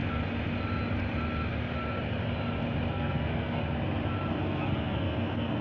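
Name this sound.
truck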